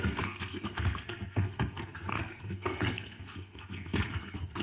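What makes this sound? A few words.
tap water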